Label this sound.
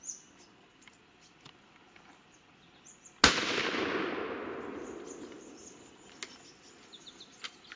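gunshot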